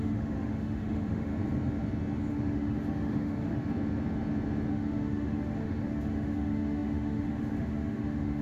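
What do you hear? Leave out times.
Jet airliner's engines at climb power heard inside the passenger cabin: a loud, steady drone with a constant low hum and fainter higher tones, unchanging throughout.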